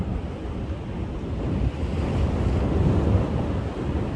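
Sea waves washing against a breakwater, with wind buffeting the microphone. The wash swells up about two seconds in and eases again near the end.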